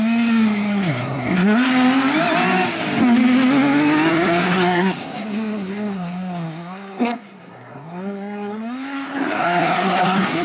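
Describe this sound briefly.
Off-road rally buggies racing flat out on dirt stages. Their engines rev up and drop back repeatedly through the gears over several passes, which end in abrupt cuts from one car to the next.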